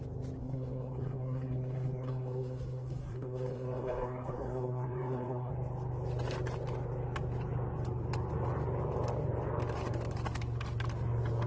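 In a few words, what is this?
engine hum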